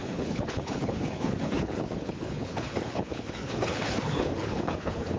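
TAZARA passenger train running along the track, heard from aboard: a steady rumble with wheels clacking over the rails at irregular intervals.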